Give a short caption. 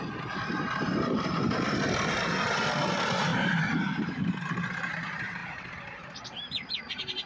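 Massey Ferguson 385 tractor's four-cylinder diesel engine running under load, pulling a five-tine cultivator through the soil.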